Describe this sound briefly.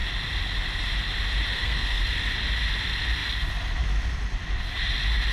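Wind rushing over the microphone of a motorcycle rider's helmet camera, with the motorcycle's engine and tyres rumbling low underneath.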